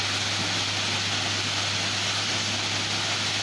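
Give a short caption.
A waterfall pouring down a rock face: a steady rush of falling and splashing water, with a steady low hum beneath it.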